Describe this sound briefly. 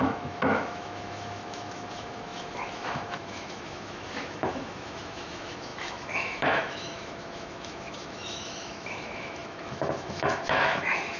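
Chef's knife scoring pork belly skin on a wooden cutting board, its blade knocking sharply against the board.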